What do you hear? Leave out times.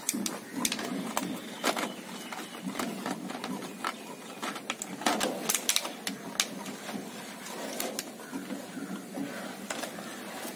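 Rottweiler puppy gnawing a plastic bottle: irregular crackling and clicking of crushed plastic throughout.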